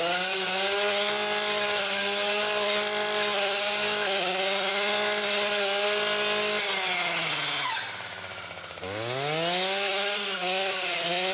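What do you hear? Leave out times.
Stihl FS 240 C-E brushcutter's two-stroke engine revving up to full throttle and held high while clearing saplings and brush, with small wavers as the blade bites.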